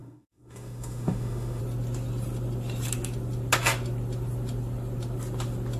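Light clicks and a quick pair of knocks from things being handled at a stovetop, over a steady low hum. The sound drops out briefly just after the start.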